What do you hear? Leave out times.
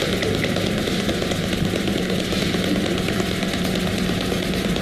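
Fingertips rubbing and scratching through hair and scalp during a head massage: a continuous fine crackling rustle over a low steady hum.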